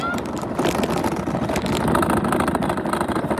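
Radio-controlled monster truck running over asphalt: a loud, steady mix of motor and tyre noise with occasional sharp knocks as it bounces and tumbles.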